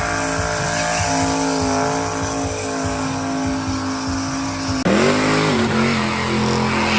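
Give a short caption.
A burnout truck's engine held at high, steady revs with the rear tyres spinning and squealing.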